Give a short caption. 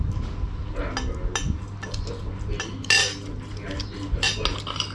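Metal spoons clinking and scraping against china plates and bowls while eating, a handful of sharp clinks.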